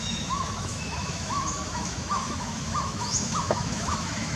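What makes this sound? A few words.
bird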